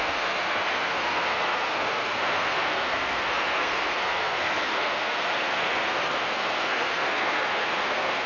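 Heavy rain pouring on a large shed roof: a steady, even hiss with no let-up.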